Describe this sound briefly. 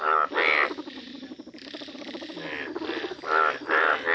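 Chorus of breeding male Indian bullfrogs calling.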